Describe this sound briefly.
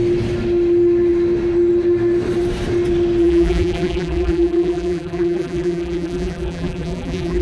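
CSX open hopper cars of a freight train rolling past at close range: a continuous rumble and clatter of steel wheels on rail.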